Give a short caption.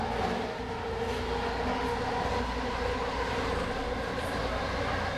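Vancouver SkyTrain Expo Line train heard from inside the car as it runs along the guideway. Wheels on the rails make a steady running noise, and the linear induction motors give a steady pitched whine above it, with a light clickety-clack of the rail joints.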